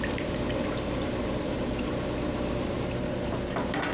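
Hot oil sizzling and crackling steadily in a deep pot as pieces of baby back ribs deep-fry, with a couple of sharp clicks near the end.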